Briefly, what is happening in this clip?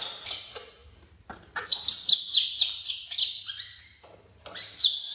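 Baby monkey squeaking and chirping in short runs of high-pitched calls.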